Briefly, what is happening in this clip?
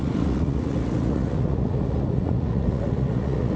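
Motorcycle engine running steadily at riding speed, a continuous low drone with road noise from passing traffic.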